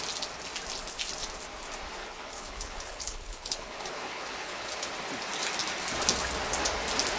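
Spray from a garden hose falling like rain onto an open umbrella, a steady patter of drops that grows a little heavier near the end.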